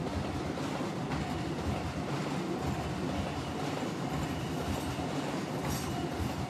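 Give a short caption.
Japanese level-crossing warning bell ringing in quick repeated strokes while Shin-Keisei electric trains, 8800 series, pass on the curve. Two trains go by one after the other with a lull between, their wheels clattering over the rail joints and briefly squealing as the first one passes.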